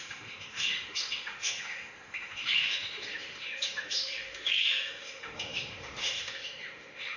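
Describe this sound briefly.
A flock of budgerigars chattering and chirping without pause, with louder squawks standing out now and then.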